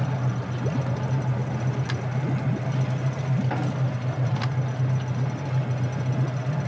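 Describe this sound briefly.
Outboard engine on an Atlantic 75 RIB idling with a steady low hum.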